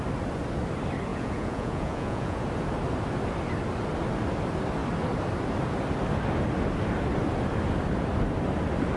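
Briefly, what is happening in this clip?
Steady rush of ocean surf, with wind blowing on the microphone.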